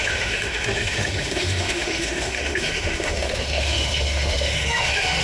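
Cloudy rice-beer liquid pouring steadily from a plastic bucket into a clay pot, splashing into the liquid already inside. There is a brief louder burst near the end.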